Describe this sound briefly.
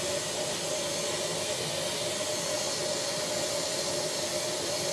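Dental suction running with a steady hiss and a steady mid-pitched whine.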